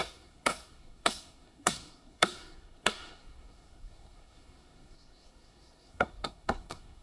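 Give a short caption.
Wood being chopped with a hand tool.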